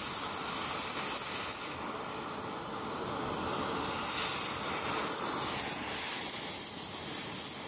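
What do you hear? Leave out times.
Gas torch flame hissing steadily while it heats a stainless AR-15 gas tube to burn it through.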